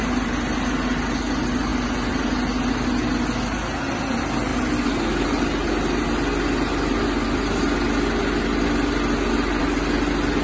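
Crane truck's engine running steadily, its pitch rising a little about five seconds in as it powers the lift.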